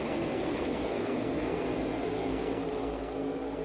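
A field of NASCAR Cup Series stock cars running as a pack on the superspeedway, their V8 engines blending into one loud, steady drone.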